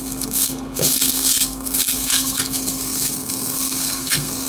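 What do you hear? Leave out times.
Plastic cling wrap crinkling and rustling faintly as hands fold it around discs of dough, with a few soft knocks in between.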